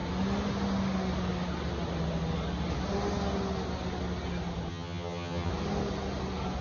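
RP3 Model T dynamic rowing machine's flywheel fan spinning with a steady deep whoosh and hum. The pitch rises with each drive stroke and sinks on the recovery, about once every three seconds.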